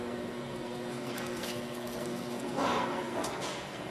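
American Beauty resistance soldering unit humming steadily while current heats a copper cable lug between its carbon electrodes, with a few faint crackles. The hum cuts off with a short knock about three seconds in as the current is switched off and the joint is done.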